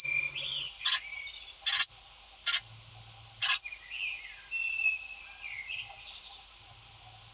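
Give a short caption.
Great tit at its nest in a wooden nest box, settling onto its eggs.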